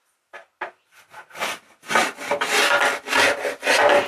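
Pencil scratching along a thin wooden batten on a timber board while marking a line. A few light taps come first, then from about two seconds in a run of scratchy rubbing strokes on wood that grow louder toward the end.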